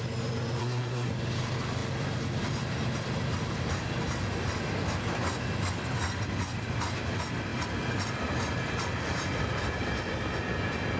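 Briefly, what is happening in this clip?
CN freight cars (tank cars, gondolas and covered hoppers) rolling steadily past, wheels clacking over the rail joints.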